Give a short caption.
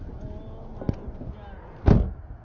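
Knocks and clicks of someone climbing out of a parked car.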